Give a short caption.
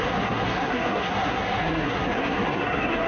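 L&T-Komatsu PC240 hydraulic excavator's diesel engine running steadily with a few held tones over it while the machine digs and swings a loaded bucket.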